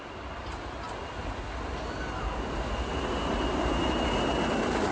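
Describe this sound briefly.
R68 subway train running through on the express track without stopping.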